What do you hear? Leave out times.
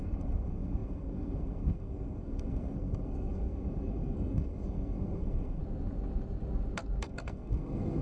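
Airbus A320 cabin noise heard at the window seat: the steady rumble and hum of its CFM56 turbofan engines and airframe as the aircraft taxis.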